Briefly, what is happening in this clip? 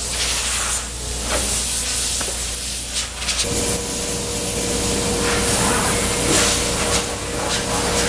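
Three-head CNC router cutting stacked 1/8-inch styrene sheets: a steady spindle whine over a constant hiss, with the cutting noise swelling and easing as the bits move through the plastic.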